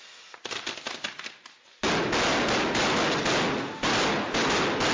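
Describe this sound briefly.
Firecrackers packed into a papier-mâché Judas effigy going off: a steady background hiss.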